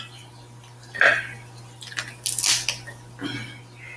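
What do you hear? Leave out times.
Snow crab legs being snapped and broken apart by hand: a few short, sharp shell cracks.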